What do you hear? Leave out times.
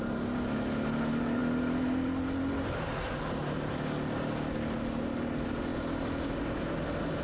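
A homemade all-terrain motorcycle's engine running under load in fifth gear while being ridden.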